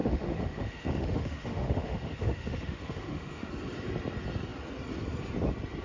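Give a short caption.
Aircraft engine running steadily, a dense roar with a faint steady whine above it.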